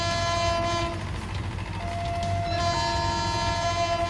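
Train horn blowing long chord blasts twice: one already sounding and stopping after about a second, a second starting about three seconds in. From about two seconds in a two-tone warning signal starts underneath, switching pitch at roughly one-second steps, over a steady low hum.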